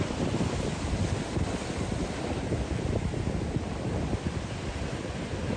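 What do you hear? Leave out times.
Ocean surf breaking against a rocky shore, with wind buffeting the microphone.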